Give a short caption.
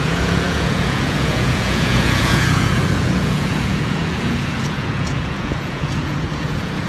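Street traffic noise: a steady rumble of passing road vehicles.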